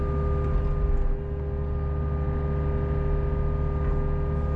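Hitachi ZX48U mini excavator's diesel engine running steadily under hydraulic load as the boom and bucket swing, with a steady whine over the engine note. The low engine note eases slightly about a second in.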